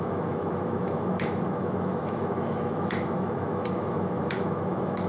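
Small sharp clicks, about seven in all, roughly every three-quarters of a second, from the fire button of a box mod being pulsed to dry-fire a dual Clapton coil build so that the coils glow and heat evenly. A steady low hum runs underneath.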